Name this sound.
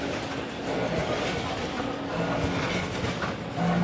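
packing machine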